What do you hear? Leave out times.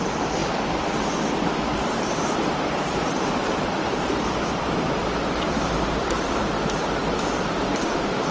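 Shallow rocky mountain river running over stones: a steady wash of water.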